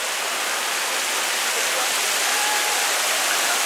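Indoor terminal fountain: water jets and a cascade falling from the ceiling splash into the pool, a steady hiss of water.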